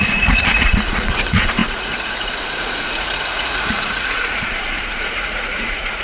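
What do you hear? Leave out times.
5-inch gauge coal-fired Simplex miniature steam locomotive and its riding cars running along the track: a steady rolling sound.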